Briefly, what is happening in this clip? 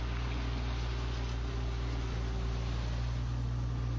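Cat 303 mini excavator's diesel engine running steadily under load as it digs, with its bucket scraping through gravel and dirt and a few clunks of the bucket and arm.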